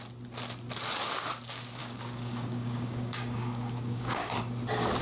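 Plastic packaging crinkling in several spells as chrome drum-rack tubes are unwrapped and handled, with two sharp clicks about three and four seconds in as metal tubes are laid down on the pile of hardware.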